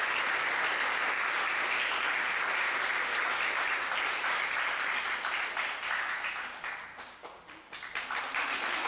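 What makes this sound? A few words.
audience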